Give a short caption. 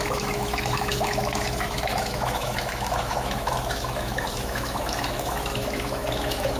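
Bathtub tap running, a steady stream of water splashing into a full bath. A steady tone sounds underneath the whole time.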